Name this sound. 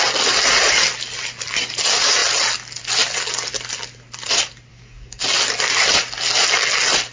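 plastic packaging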